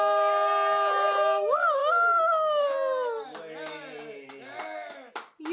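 A girl's singing voice holding a long, loud final note that jumps up about one and a half seconds in, then falls away. Short calls from other voices and a few hand claps follow near the end.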